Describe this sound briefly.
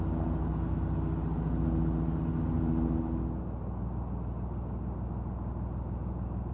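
Narrowboat engine running steadily at cruising speed, a low even drone with a steady hum of tones.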